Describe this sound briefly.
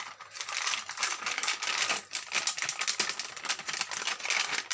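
A sealed plastic packet being slit with a knife and pulled open by hand, with continuous crinkling and rustling full of small sharp crackles.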